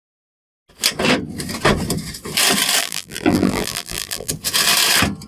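Old furnace inducer motor housing being worked loose and pulled off the furnace's sheet-metal wall, starting about half a second in: an irregular run of metal scrapes, rubs and knocks. The housing is stuck and hard to get off.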